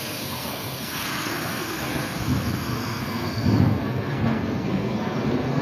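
Subway train running on the rails: a steady rumble and rail noise that grows a little louder about half a second in.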